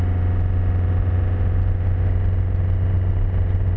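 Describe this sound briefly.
Hymer 564 motorhome driving, its engine and tyre noise heard from inside the cab.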